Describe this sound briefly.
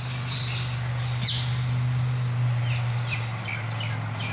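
Outdoor ambience of small birds chirping.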